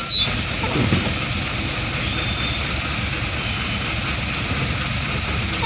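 Windscreen wiper sweeping a rain-wet windscreen: a short squeak rising and falling in pitch at the start, and lower sweeping sounds about half a second in and again near the end, over a steady vehicle hum.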